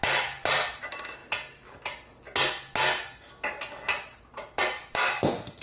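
A 2-pound sledgehammer strikes a steel drift set on a bearing race remover tool, driving a steering-neck bearing race out of a motorcycle frame. The hits are sharp metallic strikes in quick groups of two or three, each ringing briefly, with lighter taps between them.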